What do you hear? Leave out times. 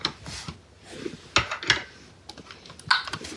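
Homemade LEGO pinball machine in play: plastic flippers clacking and the ball rattling across the LEGO brick playfield.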